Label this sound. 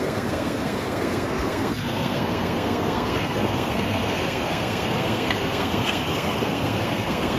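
stream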